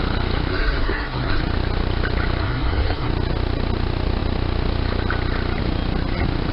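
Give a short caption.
A steady low rumble and hum, with a few faint, brief splashes of a kayak paddle dipping into the water now and then.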